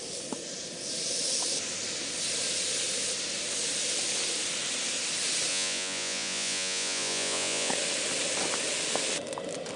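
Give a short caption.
Bacon strips sizzling on the hot grill plate of a Coleman propane camp stove.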